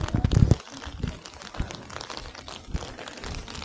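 Handling noise from a handheld phone carried while walking: rustling of clothing or fingers against the microphone and low thuds of the walker's footsteps, loudest in the first second.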